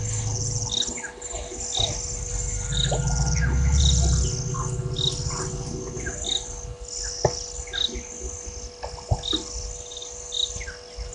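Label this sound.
insects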